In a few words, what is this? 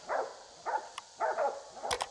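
dog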